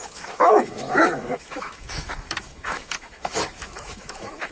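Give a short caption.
Large farm dogs barking in short, deep barks.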